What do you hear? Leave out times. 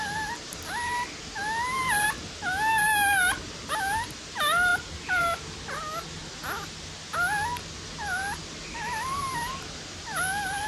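Young puppy whimpering.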